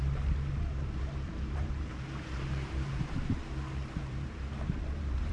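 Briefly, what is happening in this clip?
Outdoor sea-shore ambience: wind on the microphone and surf noise under a steady low drone, with a few faint knocks.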